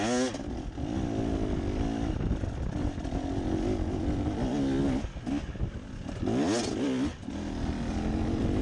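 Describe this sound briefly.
An engine revving up and down over and over.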